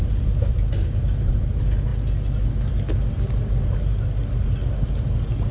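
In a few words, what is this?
engine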